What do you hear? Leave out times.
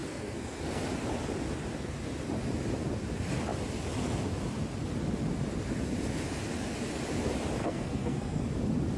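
Stormy sea surf breaking and washing over a pebble beach and against a concrete sea wall, a steady surging rush, with wind buffeting the microphone.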